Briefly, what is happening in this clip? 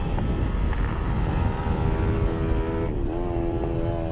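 IMR GP20 pitbike's single-cylinder four-stroke engine at race pace from on board, revving up through the gears. The pitch climbs again and again and drops back sharply at each shift or lift-off into a corner.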